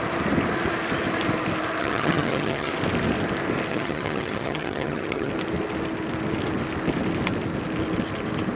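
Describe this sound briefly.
Jet airliner engines: a steady rushing noise with a held tone underneath.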